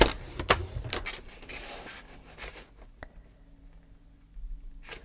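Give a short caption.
Paper trimmer fitted with a scoring blade being worked to score cardstock: clicks and knocks of the plastic head and rail, with the card being slid along, in two bouts with a quieter stretch between.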